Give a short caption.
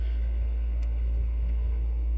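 Scattered small clicks and taps of a screwdriver and small metal parts against an open laptop chassis.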